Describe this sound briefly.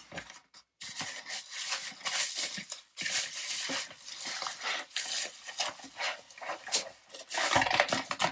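Hands handling and opening a cardboard box.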